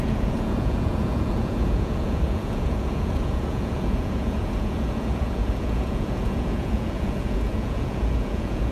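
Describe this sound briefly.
Car moving slowly on a wet road, heard from inside the cabin.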